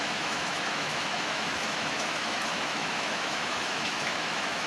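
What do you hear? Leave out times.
Steady rain falling, an even hiss with occasional sharper drop ticks.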